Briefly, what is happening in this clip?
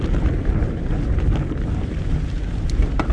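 A Salsa Mukluk fatbike's 4.6-inch 45NRTH Dillinger 5 tyres rolling over dry leaves and dirt trail, with small crackles and ticks throughout and a low rumble of wind on the microphone.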